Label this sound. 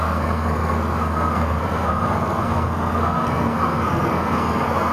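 engine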